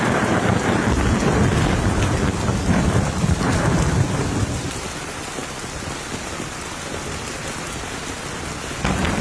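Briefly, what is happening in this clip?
Steady heavy rain pattering on a wet lane during a thunderstorm.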